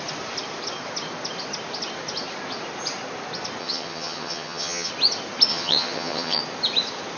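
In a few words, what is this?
bird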